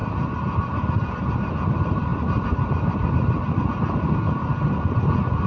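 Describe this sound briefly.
Engine of the vehicle being ridden, running steadily while moving, with a low rumble of road noise beneath a few steady whining tones.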